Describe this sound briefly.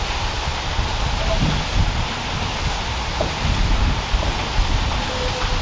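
Water rushing and splashing from the turning Great Laxey Wheel, a steady hiss.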